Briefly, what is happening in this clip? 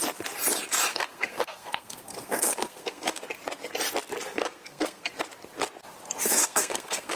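Close-miked wet mouth sounds of a man eating spicy braised duck, intestines and green chilies.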